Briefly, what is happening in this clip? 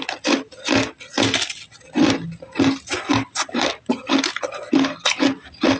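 Crushed ice, frozen into a hard block, being chewed close up.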